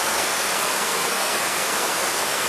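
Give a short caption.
Shallow river rushing steadily over rocks in rapids: a constant, even roar of white water with no bird calls heard above it.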